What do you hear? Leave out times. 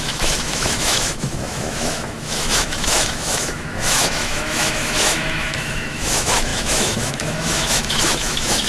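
Spinning reel being cranked on a retrieve, with irregular rustling and knocks from handling the rod.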